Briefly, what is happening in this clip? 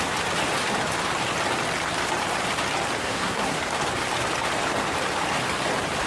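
Steady rain falling.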